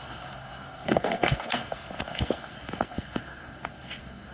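A quick cluster of sharp clicks and knocks about a second in, then a few lighter scattered ticks, over a faint steady chirring of crickets.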